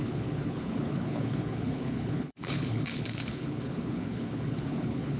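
Close-up chewing and mouth sounds over a steady low rumble. The sound cuts out for an instant a little past halfway, then a few short crackles follow.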